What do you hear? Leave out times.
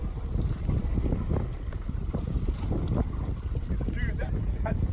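Wind buffeting the microphone over choppy open water, with waves splashing against a drifting boat; a loud, steady rumble with irregular gusts and slaps.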